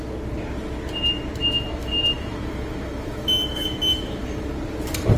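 PCC streetcar running along the track: a steady low rumble with a motor hum. Three short high beeps sound about half a second in, then one longer beep about 3.2 s in, and a single thump comes near the end.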